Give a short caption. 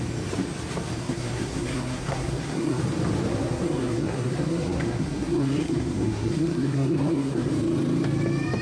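A machine running with a steady hum, with a few scattered clicks and knocks.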